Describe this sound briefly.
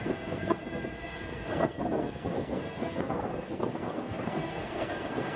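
Empty centre-beam flat cars of a freight train rolling past, their steel wheels clacking over the rail joints.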